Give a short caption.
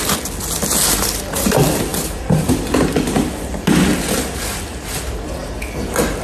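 Black plastic bag packaging crinkling and tearing as it is cut open and pulled away from a cardboard box, in irregular rustling bursts with sharp crackles.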